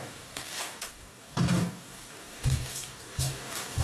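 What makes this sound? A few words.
door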